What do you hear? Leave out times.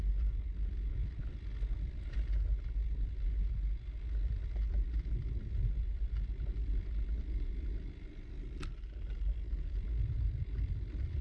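Bicycle ride.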